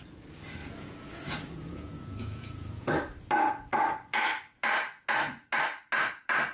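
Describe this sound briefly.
Scattered knocks and rustles of wood being handled.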